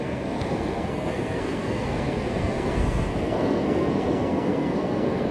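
Steady rush of wind on the microphone mixed with the wash of surf breaking on a reef, a constant low rumbling noise with no distinct events.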